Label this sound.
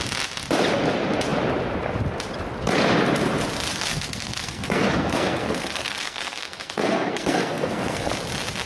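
firework cake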